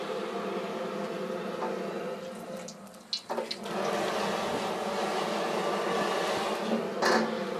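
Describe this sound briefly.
Gas wok burner running steadily under a wok of hot oil, with a few metal clinks from a ladle and bowl.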